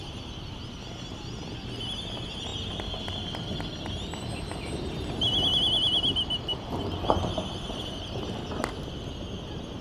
United States Minor Outlying Islands - Laysan albatross soundscape ...
Laysan albatross soundscape ... Sand Island ... Midway Atoll ... laysan albatross calls and bill clapperings ... white terns ... canaries ... open lavalier mics either side of a fur covered table tennis bat used as a baffle ... wind thru iron wood trees ... background noise ...
18 March 2012, 08:00